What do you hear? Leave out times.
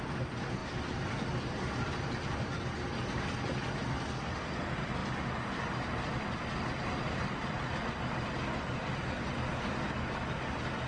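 Metal lathe running steadily under power while a single-point tool turns a main journal on an old wrought-iron engine crankshaft: a constant drone of gears and drive with the scrape of the cut.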